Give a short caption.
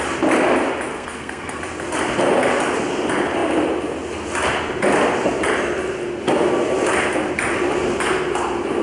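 Table tennis rally.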